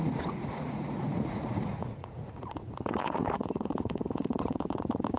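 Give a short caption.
Wind noise on a helmet camera's microphone.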